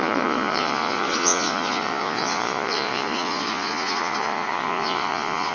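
Distant engine noise of a climbing Embraer 170 jet airliner, a steady rumbling hiss that slowly fades as it flies away. Small birds chirp now and then over it.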